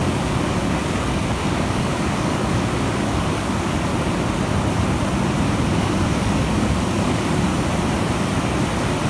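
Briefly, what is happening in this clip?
Ocean surf on a sandy beach: waves breaking and washing up the shore in a steady rush of noise that swells and eases only slightly.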